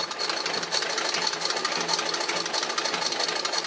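Antique Singer 27 vibrating-shuttle sewing machine, driven by its treadle, sewing a test seam through fabric: a steady, rapid, even mechanical clatter of needle and shuttle strokes with a thin high tone running through it. The machine is freshly reassembled and making a balanced stitch.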